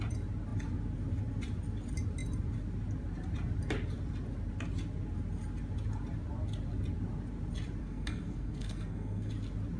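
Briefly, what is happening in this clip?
Scattered light clicks and clinks of a scoop against a glass beaker as sodium acetate crystals are spooned into it from a plastic bag, over a steady low hum.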